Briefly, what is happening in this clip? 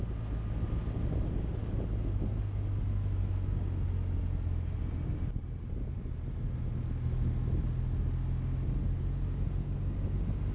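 Touring motorcycle's engine running steadily at road speed, heard from the bike with wind noise over the microphone.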